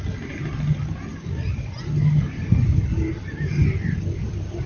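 An insect's thin, very high-pitched buzzing call, in three steady phrases about a second long separated by short pauses, over a faint low rumble.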